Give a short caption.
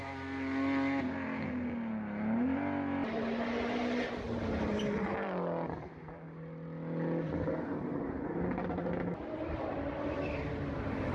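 Rally car engine revving hard through the gears, its pitch climbing and falling back again and again.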